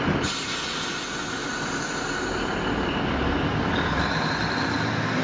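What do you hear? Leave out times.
Northern Class 150 Sprinter diesel multiple unit running at the platform, its underfloor diesel engines steady.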